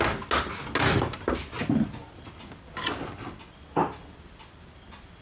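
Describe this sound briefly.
Scraping, rattling and knocks of a CRT television chassis, picture tube and circuit board, being moved and set down on a wooden workbench.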